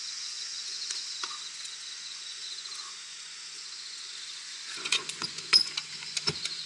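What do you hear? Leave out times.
Steady chirping of insects throughout.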